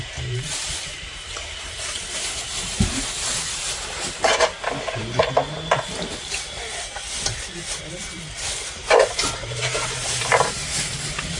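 A metal spoon scraping and knocking against a frying pan as fried food is stirred. It comes as a few short scrapes and clinks, the loudest about nine seconds in.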